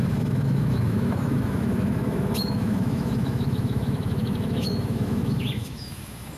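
A low background rumble with a few single sharp, high bird call notes and a short, fast, even ticking trill. The rumble drops away about five and a half seconds in.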